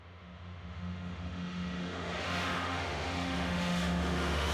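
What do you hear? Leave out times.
Avro Lancaster's four Rolls-Royce Merlin V12 engines at full power as the bomber climbs out after take-off and passes low overhead.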